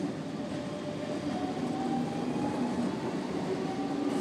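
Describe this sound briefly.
DB Class 425 electric multiple unit pulling away.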